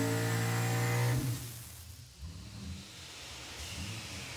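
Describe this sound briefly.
Twin-turbocharged Chevrolet ZZ502 big-block V8 under full load on an engine dyno, its pitch climbing steadily as the revs rise.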